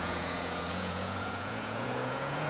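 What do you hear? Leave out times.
Porsche 911 flat-six engine accelerating past.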